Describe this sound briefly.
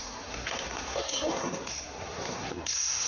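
Stainless steel mixer-grinder jars and lids being handled.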